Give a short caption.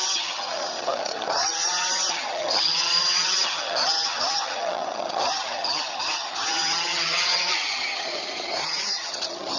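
28.5cc two-stroke petrol engine of an HPI Baja 1/5-scale RC buggy, revving up and down continuously as the car is driven.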